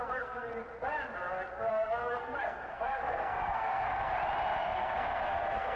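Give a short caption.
An indistinct man's voice with no words that can be made out.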